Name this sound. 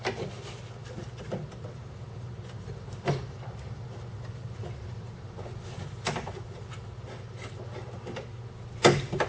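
door handle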